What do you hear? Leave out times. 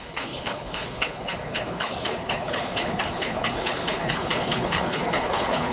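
Lesslie Locke spinner ceiling fan spinning up to high speed after a start from off, with a rhythmic ticking that comes gradually faster and a running hum that slowly grows louder. The owner puts the fan's trouble down to stiff new-old-stock bearings, with a stiff spot in the lower bearing.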